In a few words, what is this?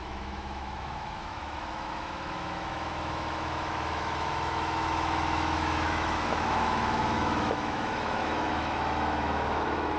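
truck engine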